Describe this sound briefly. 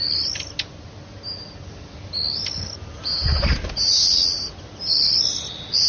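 Insects trilling in rapid high pulses over a steady rushing noise.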